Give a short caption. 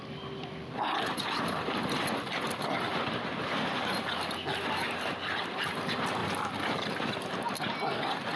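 Two Bichon Frise dogs play-fighting in and around a bean bag chair.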